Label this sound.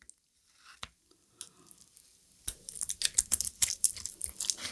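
food squelching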